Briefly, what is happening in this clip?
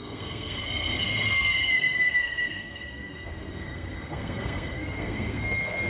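Double-stack intermodal container cars rolling past with their wheels squealing on a curve: several high, drawn-out tones that slide slowly down in pitch, over the steady rumble of the train.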